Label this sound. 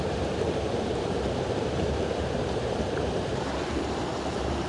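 creek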